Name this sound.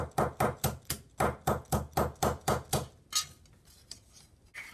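mallet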